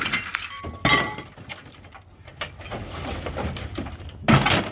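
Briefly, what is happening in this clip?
Renovation debris being tossed into a dumpster, crashing and breaking with glassy clinks.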